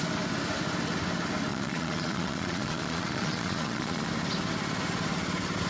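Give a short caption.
A small engine running steadily at an even speed, a low constant hum, with faint voices in the background.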